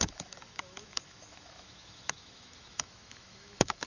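Raindrops tapping close by in irregular sharp taps, a few a second over a low steady hiss; the loudest taps come about a quarter-second in and near the end.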